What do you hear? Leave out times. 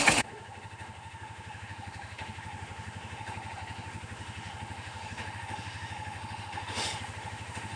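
Vehicle engine idling.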